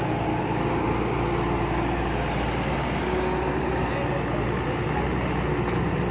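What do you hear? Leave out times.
Diesel engines of heavy earthmoving machines running steadily on a worksite, their pitch drifting slowly up and down.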